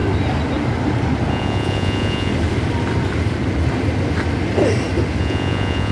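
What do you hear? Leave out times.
Steady city street traffic: the low rumble of cars and vans driving past.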